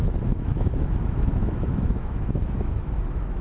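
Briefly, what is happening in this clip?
R142A subway train running on elevated steel track: a loud, steady low rumble dense with rattling and knocking from the wheels and structure, with wind buffeting the microphone.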